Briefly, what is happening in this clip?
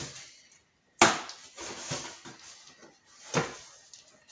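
Cardboard boxes being handled and a knife cutting the packing tape on an inner box: irregular scraping and rustling of cardboard, with four sharp knocks along the way.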